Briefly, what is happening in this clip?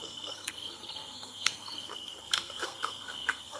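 Wet smacking and chewing clicks of someone eating rice with their hand, over a steady high chirring of insects.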